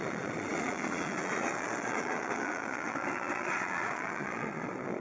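Boeing 777-200ER jet airliner flaring low just before touchdown, its twin turbofan engines making a steady jet roar that swells a little toward the middle and eases slightly near the end.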